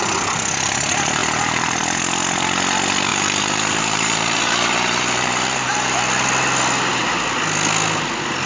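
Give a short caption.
Mahindra tractor's diesel engine running hard under load as it drags a loaded trolley through mud.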